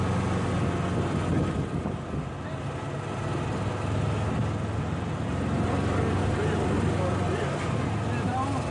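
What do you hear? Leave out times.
City bus engine heard from inside the cabin, its pitch rising and falling several times as the bus gathers speed through traffic, with voices chattering in the background.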